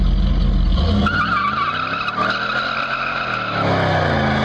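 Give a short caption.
Chevrolet 305 High Output small-block V8s in third-generation Camaros, in a run of cut-together clips.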